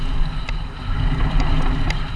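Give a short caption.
Wind buffeting an action camera's microphone as a mountain bike descends a dirt singletrack at speed, with a rumbling, surging low noise and frequent sharp clicks and knocks from the bike rattling over the bumps.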